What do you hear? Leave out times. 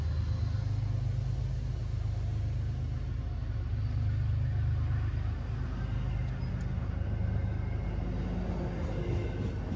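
MBTA commuter train led by an MPI HSP46 diesel locomotive arriving past the platform.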